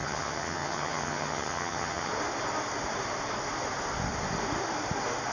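Watarase Keikoku Railway diesel railcars idling at a standstill: a steady rushing engine and cooling-fan noise with no clear rhythm or change.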